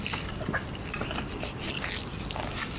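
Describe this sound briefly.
A person eating spicy instant noodles with chopsticks: slurping and chewing big mouthfuls, with irregular wet mouth smacks and clicks.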